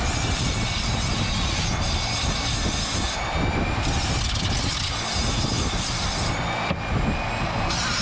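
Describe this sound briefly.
Flex-shaft rotary tool running at high speed with a steady, slowly rising whine while its bit carves cork, the hiss of the cut dropping out and returning as the bit is lifted and set back on the cork.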